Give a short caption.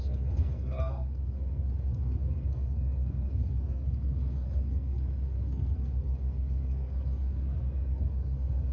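Steady low drone of a semi-trailer truck's engine and road noise heard from inside the cab while cruising on the highway.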